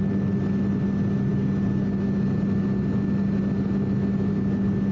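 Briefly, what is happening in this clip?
Steady propeller drone of an ATR 42-600 turboprop in flight, heard inside the cabin: its Pratt & Whitney PW127 engines and propellers running at constant power, with a strong, even low hum.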